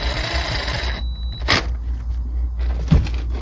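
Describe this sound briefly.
Ratchet and socket working the head bolts on a Briggs and Stratton twin-cylinder engine's cylinder head.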